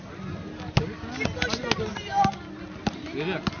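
A basketball bouncing on an outdoor hard court, a few separate sharp bounces, amid children's and spectators' shouts.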